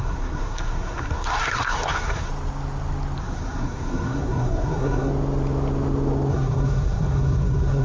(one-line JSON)
{"title": "East Bay Park, Traverse City, MI, USA - Freezing Ripples in February", "date": "2016-02-04 14:55:00", "description": "Thursday afternoon on a winter's day. Minor water movement heard, near shore, with most of bay otherwise frozen. Airplane headed to/from nearby airport heard. Stereo mic (Audio-Technica, AT-822), recorded via Sony MD (MZ-NF810, pre-amp) and Tascam DR-60DmkII.", "latitude": "44.76", "longitude": "-85.58", "altitude": "175", "timezone": "America/Detroit"}